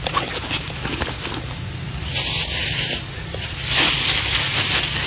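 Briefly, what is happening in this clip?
Rustling and crackling in dry leaf litter, with scattered small clicks and snaps.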